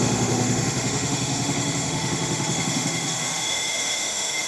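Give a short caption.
Metal lathe running steadily as a cutting tool turns the rim of a cast final drive centre for a model traction engine, a continuous machine sound with several steady tones.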